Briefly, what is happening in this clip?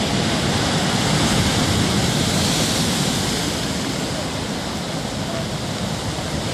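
Storm waves breaking against a concrete seawall.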